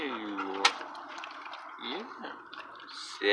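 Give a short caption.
A dog panting steadily while being rubbed, with many short clicks and rustles of hands on fur and clothing.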